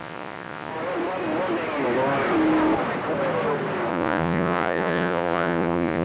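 CB radio receiver on channel 28 picking up distant skip stations: static hiss with several overlapping signals breaking in about half a second in, heard as wavering whistles sliding up and down and garbled, distorted voices.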